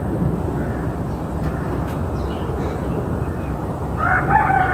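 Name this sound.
animal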